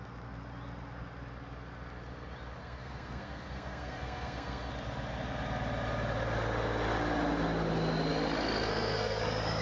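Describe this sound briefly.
Heavy trucks and cars passing by on a wet road: a low diesel engine drone with tyre noise that builds as each vehicle nears.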